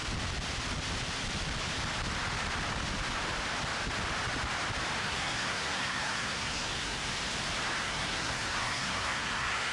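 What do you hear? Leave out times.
Heavy wind rush on the microphone of a camera mounted on a motorcycle at speed, drowning out any engine note.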